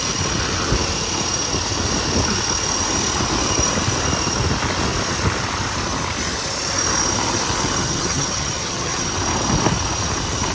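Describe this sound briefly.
Steady drone of aircraft engines, with a thin high whine held through most of it.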